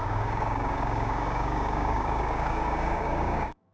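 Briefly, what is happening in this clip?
Motorcycle engine running at riding speed with an even low pulse.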